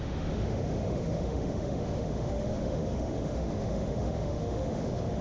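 Waterfall plunging into a pool: a loud, steady rush of falling water.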